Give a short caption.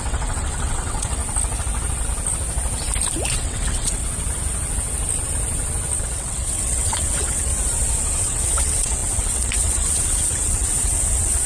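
Steady high-pitched buzz of an insect chorus in grassland, with a low rumble underneath and a few faint clicks.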